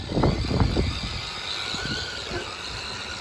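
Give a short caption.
Brushless electric motor of a 1/10-scale Losi Baja Rey RC truck whining up and down in pitch with throttle, over the rough rumble of its tyres and suspension on grass and gravel.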